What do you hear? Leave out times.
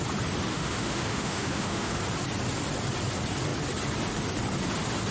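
Whitewater river rapids rushing over boulders: a steady, dense roar of churning water.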